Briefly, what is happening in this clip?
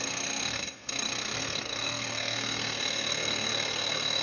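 Pneumatic air hammer rattling rapidly against a new wheel stud, driving it back through the wheel hub, with a high metallic ring. It runs in two bursts.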